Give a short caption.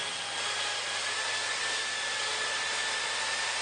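Handheld angle grinder running steadily against a steel plate, cleaning it back to bare metal for welding.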